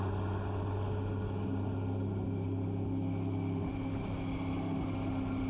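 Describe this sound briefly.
Semi truck's diesel engine running steadily under way, heard from behind the cab, its pitch shifting up and down a few times as it pulls along.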